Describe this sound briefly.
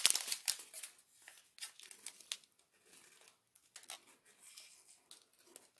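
Crinkling of strips of thin plastic bags full of diamond-painting drills as they are handled. The noise comes in bursts.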